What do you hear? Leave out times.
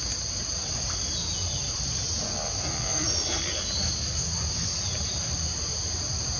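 Insects chorusing in the forest.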